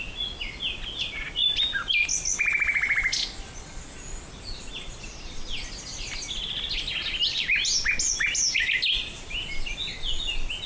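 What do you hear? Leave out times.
Songbirds singing.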